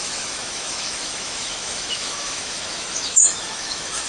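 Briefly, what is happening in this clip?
Birdsong ambience.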